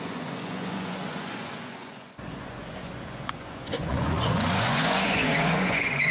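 A Mercedes-Benz SLR McLaren's supercharged V8 running steadily as it drives past. After a sudden cut, a supercar's engine is revved and accelerates hard, its note rising in pitch again and again through the shifts; this is the loudest part, with two sharp clicks just before it.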